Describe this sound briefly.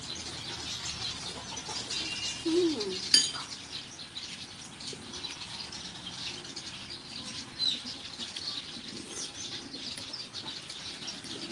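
Outdoor background of birds calling, with scattered short clicks of a spoon and the mouth sounds of someone eating.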